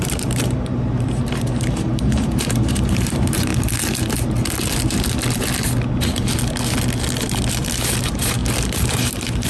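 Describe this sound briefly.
Thin tissue paper crinkling and rustling in irregular bursts as a pair of glasses is unwrapped from it by hand.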